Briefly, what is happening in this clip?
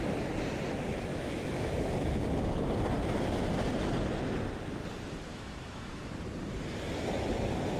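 Ocean surf breaking on a sandy beach.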